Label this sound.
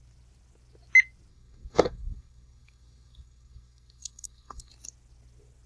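barcode scanner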